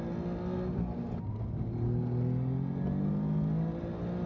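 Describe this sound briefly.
Alfa Romeo Giulia twin-turbo V6 exhaust accelerating hard, the engine note climbing and dropping back again and again as it runs up through the gears.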